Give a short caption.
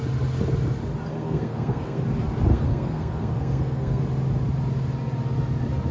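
Motor of a small passenger ferry boat running steadily underway, a continuous low drone, with wind buffeting the microphone in gusts and the rush of the wake against the hull.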